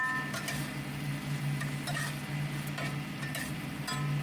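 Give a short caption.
Vegetables frying in a cast-iron skillet, stirred and scraped with a metal spatula: irregular clicks and scrapes of metal on the pan, some ringing briefly, over a steady low hum.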